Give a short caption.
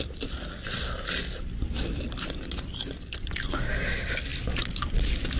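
Close-miked eating: a person chewing, with a steady, irregular run of crisp crunches and mouth clicks.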